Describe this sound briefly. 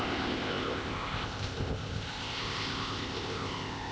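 Motorcycle running along at a steady riding pace.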